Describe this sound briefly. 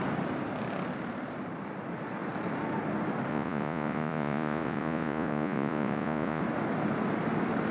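A pack of racing go-kart engines running hard around the track, swelling and fading as the karts pass.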